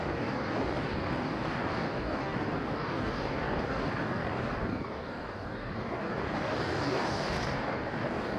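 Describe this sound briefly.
Air rushing over the onboard camera's microphone of an FPV model plane gliding with its motor off, swelling and easing as the plane banks.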